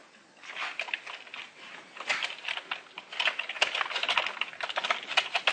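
Typing on a computer keyboard: a quick, uneven run of key clicks that starts about half a second in.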